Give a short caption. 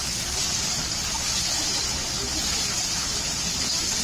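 Water splashing and trickling off a turning wooden water wheel, a steady rushing hiss with a low rumble underneath. A few faint high chirps come through on top.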